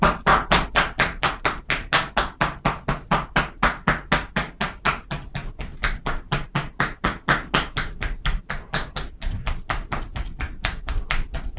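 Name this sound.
massage tapping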